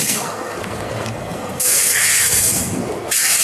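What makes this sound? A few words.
rain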